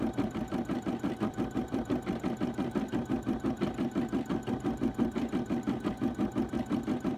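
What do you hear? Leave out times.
Brother embroidery machine stitching out a design, its needle running in a fast, even rhythm.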